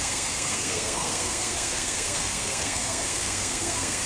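Steady hiss of background noise with faint voices in it, and one short sharp knock near the end.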